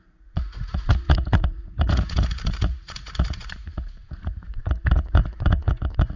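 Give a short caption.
Camera rattling and knocking on its mount as the wearer runs, with footfalls.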